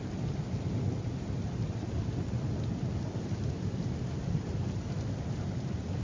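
Thunderstorm: steady rain with a continuous low rumble of thunder.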